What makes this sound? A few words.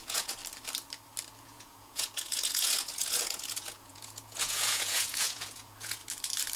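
card pack wrapper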